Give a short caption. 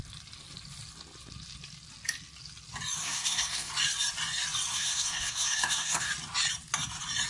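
Breadcrumbs frying in melted butter in a stainless steel pan: sizzling, with a spoon stirring and clicking against the pan.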